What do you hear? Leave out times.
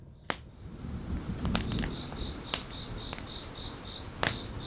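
Layered ambience of rolling thunder, rain hiss, crickets and a crackling wood fire.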